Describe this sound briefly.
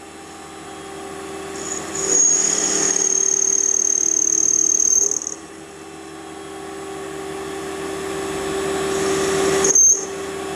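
Small benchtop metal lathe running with a steady motor hum while the tool turns a shoulder on a shaft.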